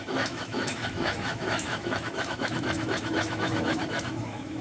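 Ginger being ground on a stone grinding slab with a cylindrical stone roller (shil-nora): quick, rhythmic back-and-forth rasping strokes of stone rolling over stone and wet ginger, thinning out about three and a half seconds in.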